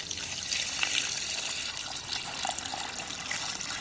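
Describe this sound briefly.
Water poured from a plastic bucket into a steel bowl of dressed quail, splashing steadily as the birds are rinsed.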